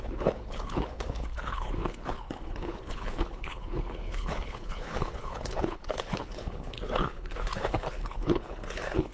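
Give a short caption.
Close-miked crunching and crackling of refrozen shaved ice, broken up by hand and chewed: a dense, irregular run of crisp crunches.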